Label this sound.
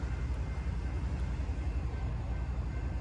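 train horn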